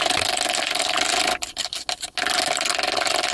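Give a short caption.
Metal spoon beating eggs, sugar and melted butter in a glass bowl: fast, steady clicking and scraping against the glass.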